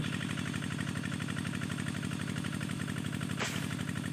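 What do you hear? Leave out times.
Engine of an irrigation water pump drawing from the river runs steadily with an even, rapid chug, a noise the shooter calls a bit loud.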